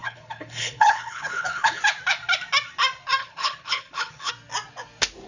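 A woman laughing hard and uncontrollably in a rapid run of high-pitched laughs, about four a second, which cuts off abruptly about five seconds in.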